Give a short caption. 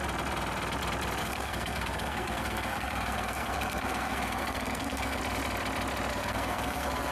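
Aprilia SX 50's 50 cc two-stroke single-cylinder engine idling steadily.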